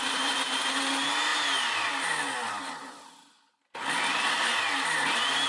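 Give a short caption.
Black+Decker countertop blender motor running while blending blueberries with fruit nectar.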